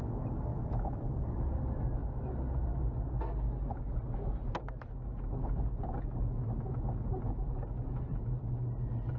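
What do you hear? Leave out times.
Steady road and engine noise heard inside a moving car, as picked up by a dash cam.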